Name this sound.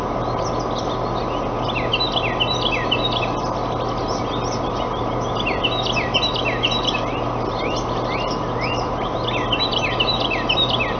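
bird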